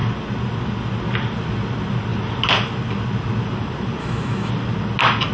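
Three sharp clicks, about two and a half seconds apart with the last the loudest, from steel dissecting tools and small plastic cryovials handled over a specimen tray.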